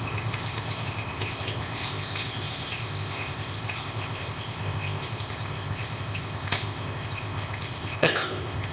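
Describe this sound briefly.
Egg frying in a wok, sizzling steadily, with a few sharp knocks and scrapes of a spatula against the pan.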